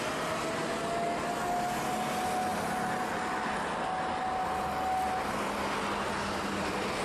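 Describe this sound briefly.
A Boeing 787-8 Dreamliner taxiing at low thrust, a steady jet noise mixed with road traffic.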